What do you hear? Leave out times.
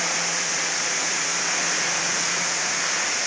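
Plastic crusher running and grinding TV shells into flakes.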